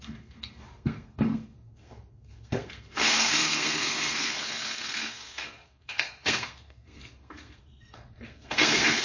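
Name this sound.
power ratchet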